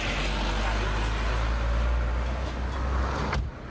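Loud vehicle rumble and road noise heard from inside a car, with a strong deep rumble, cutting off suddenly near the end.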